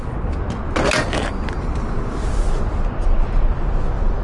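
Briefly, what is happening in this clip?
E-bike rolling slowly over pavement.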